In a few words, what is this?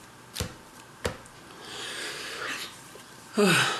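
man's voice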